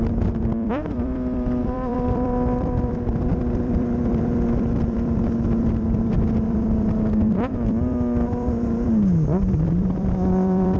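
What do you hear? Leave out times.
2010 Kawasaki ZX-6R's 600 cc engine running under way.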